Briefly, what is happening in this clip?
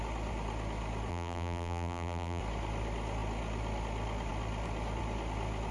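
Farm tractor engine idling steadily.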